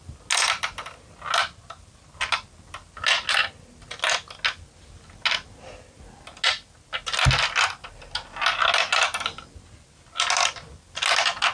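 A small ball rolling through a hand-tilted LEGO brick maze (LEGO 40596 Magic Maze), clicking and rattling irregularly against the plastic walls, with one duller knock about seven seconds in.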